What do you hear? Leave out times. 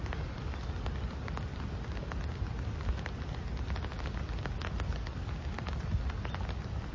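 Outdoor ambience: a steady low rumble with scattered light, irregular ticks through it.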